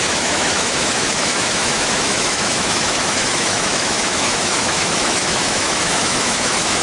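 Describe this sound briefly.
Hailstorm: hailstones falling thickly and pattering on the ground and surroundings as a dense, steady hiss.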